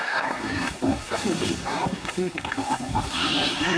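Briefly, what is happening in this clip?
Large predators growling over a kill, with many short, low, rough growls one after another.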